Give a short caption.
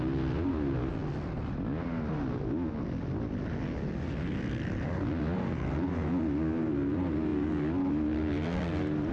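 Dirt bike engine at race revs, heard close up from the rider's own bike: a continuous loud drone whose pitch keeps rising and falling as the throttle opens and closes through the corners and jumps.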